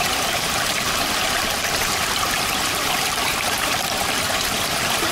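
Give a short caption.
Shallow rocky stream running over stones and small cascades: a faint, steady rush of water with small splashes.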